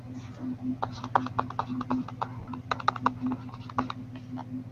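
Stylus tapping and scratching on a tablet as a word is handwritten: a run of faint, irregular clicks starting about a second in, over a steady low hum.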